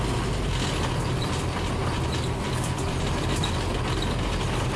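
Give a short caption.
Scania CN270UB city bus under way, heard from inside the passenger cabin: a steady low diesel engine drone with road noise and a few light rattles from the body.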